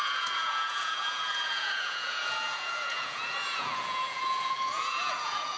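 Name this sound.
crowd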